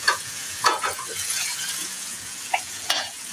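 Potatoes frying in oil in a karahi with a steady sizzle, broken by a few short knocks and clinks of pots and utensils being handled on the stove.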